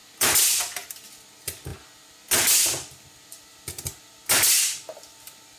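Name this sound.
nail gun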